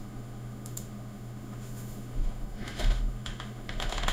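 Computer keyboard typing and clicking, faint. A few isolated keystrokes come first, then short runs of keystrokes in the second half.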